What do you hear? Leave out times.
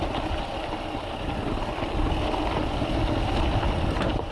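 Mountain bike descending a rough trail: continuous wind rush on the microphone with rattling and scattered sharp knocks from the bike over the ground.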